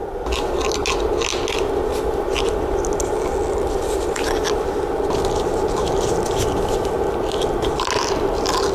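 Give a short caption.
Hand tools working on a rusty brake caliper in a vise: scattered scrapes and sharp clicks.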